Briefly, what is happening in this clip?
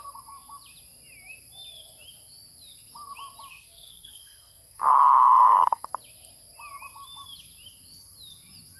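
Zebra dove (merbuk) lure call.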